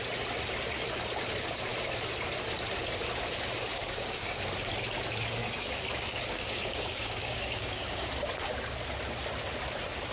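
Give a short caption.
Water steadily trickling and pouring from small garden fountains, with water spilling over the lips of glazed urn fountains into a pond.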